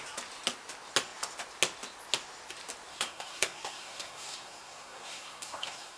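A light plastic ball being juggled on the feet and knees: a run of soft taps, two to three a second, which thin out and grow fainter in the last couple of seconds.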